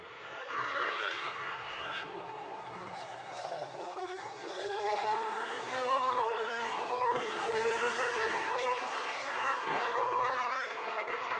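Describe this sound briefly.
Ferrari Formula One cars' high-revving racing engines accelerating past, several engines overlapping, each rising in pitch.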